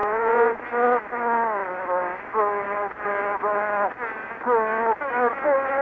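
A man chanting Kyrgyz epic verse in short recited phrases, heard from a 1903 wax phonograph cylinder: thin and narrow-toned over a faint steady hiss and hum.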